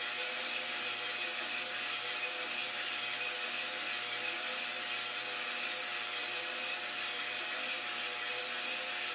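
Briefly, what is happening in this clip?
Iroaster600 drum coffee roaster running steadily mid-roast: a continuous motor and fan hum with the rushing rattle of coffee beans tumbling in the drum.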